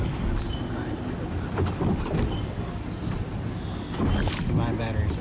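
Wind buffeting the microphone over the low wash of water around a drifting boat, with one sharp knock about four seconds in.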